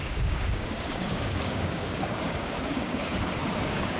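Sea waves washing against the shore in a heavy swell, a steady rushing wash that grows a little louder near the end.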